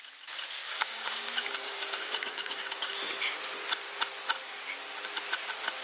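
Drawknife shaving sassafras wood: an irregular run of short, crisp ticks and scrapes as the blade bites into the grain.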